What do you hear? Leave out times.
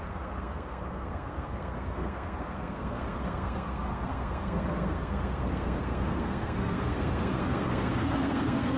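Heavy snow plow trucks driving past in convoy: diesel engines running and plow blades pushing along the snow-covered road.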